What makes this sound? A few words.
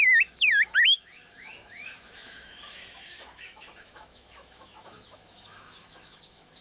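songbird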